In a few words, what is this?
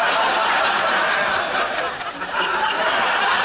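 audience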